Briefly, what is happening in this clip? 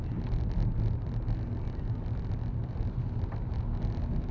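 A car driving on wet roads in heavy rain, heard from inside the cabin: a steady low rumble of road and tyre noise with a haze of rain on the car.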